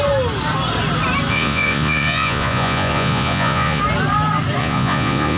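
Crowd of onlookers chattering and calling out, with motorbike engines running among them. A brief high call cuts through about one and a half seconds in.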